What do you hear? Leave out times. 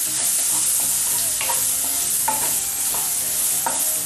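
Chopped onion frying in a hot oil tempering of whole spices and chillies in a kadhai, sizzling steadily while it is stirred. Several sharp knocks and scrapes of the spoon against the pan are spread through the stirring.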